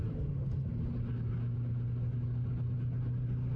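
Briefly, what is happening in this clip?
Stage 1 tuned 1.9 TDI ARL diesel of a four-wheel-drive VW Golf IV, about 180 hp, pulling hard under full acceleration, heard from inside the cabin. The engine note climbs slowly through each gear and drops briefly at each of about five manual gear changes.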